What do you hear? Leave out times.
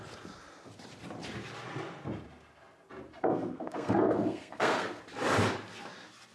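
Wooden drawer carcass being lifted and shoved into a wooden workbench frame.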